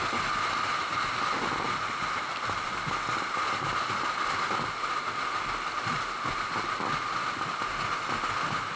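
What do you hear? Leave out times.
Whitewater of a river rapid rushing steadily around an inflatable raft, with irregular low splashes and thumps throughout.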